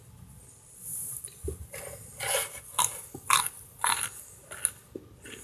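Chunks of microwaved Argo cornstarch crunching and crumbling: a string of irregular, crisp crunches starting about half a second in.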